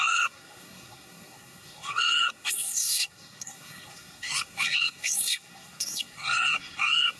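Baby macaque crying: a series of short, arched, high-pitched calls in groups of two or three, with a few sharper rising squeals among them.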